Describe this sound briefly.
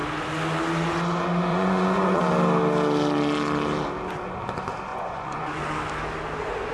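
Several fast cars going past one after another, their engine notes rising under acceleration and falling as each one passes.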